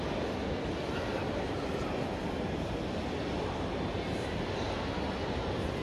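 Steady rumbling background noise of a large convention hall, with no distinct events standing out.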